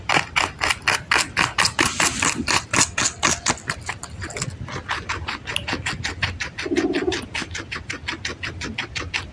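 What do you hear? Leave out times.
Guinea pig chewing red bell pepper.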